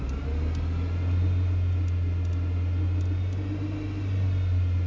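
Audi 80 B4's 2.0-litre four-cylinder engine and CGT gearbox accelerating in third gear, heard from inside the cabin: a steady low drone that grows a little louder, with a faint rising whine above it. The damaged gearbox hums and gives a faint rattle in this gear.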